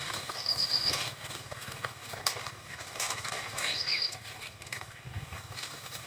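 Goats browsing in dry brush: faint rustling of leaves and scattered snaps and clicks of twigs. A small bird gives a short, high chirping trill twice.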